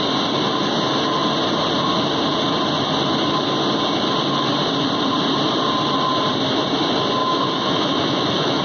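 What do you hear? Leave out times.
Direct warping machine running steadily: an even mechanical hum and hiss with a thin high whine held throughout.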